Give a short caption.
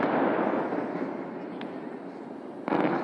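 Fireworks going off.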